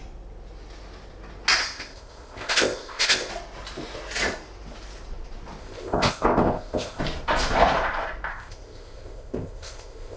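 Irregular clicks, knocks and short scrapes of sheet metal being handled, as steel CD drywall profiles are fitted onto ceiling hangers.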